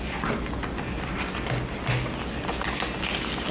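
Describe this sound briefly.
Paper banknotes rustling and crinkling as they are folded and handled, with scattered light clicks and taps.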